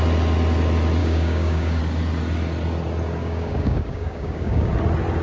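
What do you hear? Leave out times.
A towable wood chipper's diesel engine running at a steady speed.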